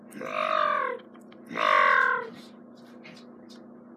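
A cat meowing twice, two drawn-out calls each just under a second long, the second a little louder.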